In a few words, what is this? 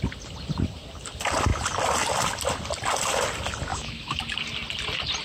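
water splash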